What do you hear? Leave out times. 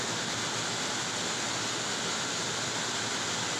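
Steady road and wind noise heard inside a moving car: an even, unchanging hiss of tyres on pavement and air rushing past.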